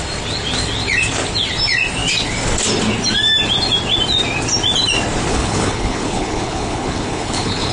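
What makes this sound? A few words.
canary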